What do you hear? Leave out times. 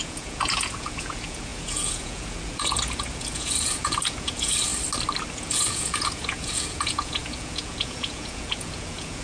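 Liquid condensate drain-line cleaner draining from an inverted plastic bottle into a PVC condensate drain pipe: irregular gurgles, drips and small crackles as the bottle empties.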